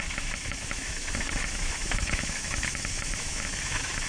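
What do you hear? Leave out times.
Mountain bike ridden along a gravel and dirt trail: a steady hiss of tyres rolling on gravel, mixed with wind on the camera. Sharp knocks from bumps come now and then.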